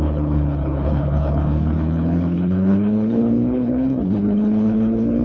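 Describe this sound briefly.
Single-cylinder racing motorcycle engine at high revs, the pitch climbing and dropping back sharply with each upshift.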